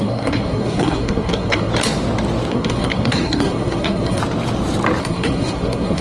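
Scattered sharp clicks and small knocks from an industrial sewing machine's mechanism being turned over by hand at the handwheel, over a low steady hum. The machine's bobbin carrier has just spun in the hook and knocked the machine out of time.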